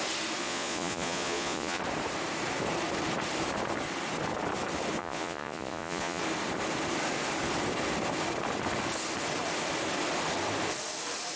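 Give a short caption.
Rockwool pipe outer-diameter grinding machine running: a steady motor hum and grinding noise.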